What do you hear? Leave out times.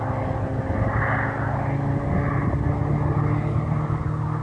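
Propeller aeroplane engine droning steadily, its pitch falling slightly.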